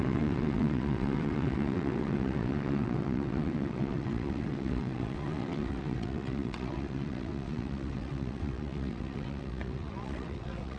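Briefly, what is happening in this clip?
R32 subway train pulling into the station and slowing to a stop.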